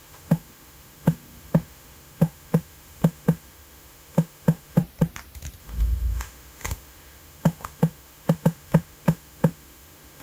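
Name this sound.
touchscreen typing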